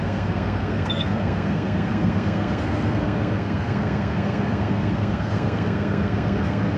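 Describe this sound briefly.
Menumaster Commercial microwave oven running mid-cycle: a steady low hum over an even rushing noise.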